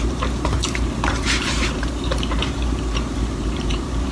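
A person chewing food faintly, with scattered soft clicks.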